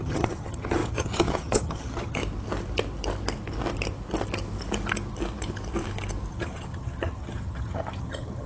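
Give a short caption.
Close-miked chewing of a breaded, fried cheese bite dipped in cheese sauce: many small crisp crunches.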